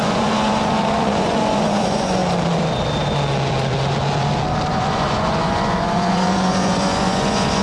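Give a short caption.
Vehicle engine running continuously under way. Its pitch climbs and drops back several times.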